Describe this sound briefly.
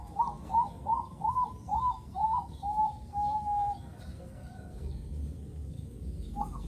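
Caged Bangkok-strain zebra dove (perkutut bangkok) singing four phrases of quick repeated coos. Each phrase opens on a higher note and ends on a longer, slightly lower note, over a low background rumble.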